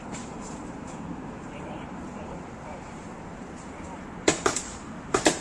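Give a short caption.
Paintball markers firing.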